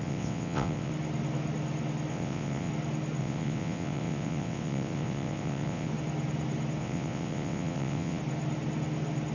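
Steady hum of a desktop computer running while it boots from a restore disc, with a single click about half a second in.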